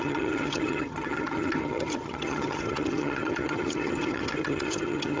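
Vintage Magnavox console turntable running, its motor and idler drive turning the platter with a steady hum and scattered light clicks and ticks. The mechanism is still dirty and not yet lubricated, which gives a crusty, grindy sound.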